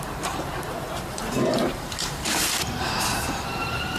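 Low room tone with a few brief rustles and a soft knock: handling noise as a small Edison phonograph is brought out and held.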